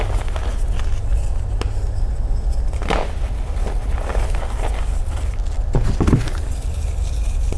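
Reformed gym chalk being crushed, giving irregular crunches and crackles over a steady low rumble.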